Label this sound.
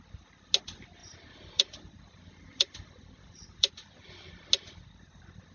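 clock tick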